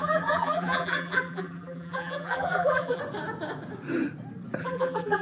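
A person laughing hard in repeated short bursts, cut off suddenly near the end.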